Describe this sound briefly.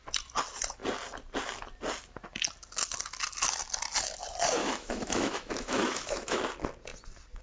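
Crisp round ripple-patterned biscuits being bitten and crunched close to a lapel microphone, a dense run of crunches and chewing broken by a few short pauses between bites.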